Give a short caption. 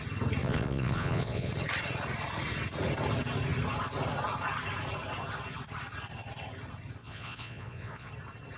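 A bird chirping.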